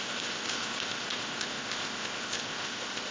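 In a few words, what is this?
flip-dot display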